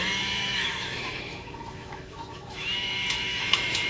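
Handheld battery milk frother whirring: its motor starts just after the beginning, drops in pitch and fades about half a second in, then runs steadily again from about two and a half seconds in. A few light clicks sound near the end.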